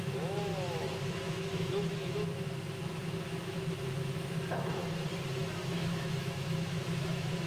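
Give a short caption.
Electric air blower of a floating-ball exhibit driving the jets that hold styrofoam balls aloft.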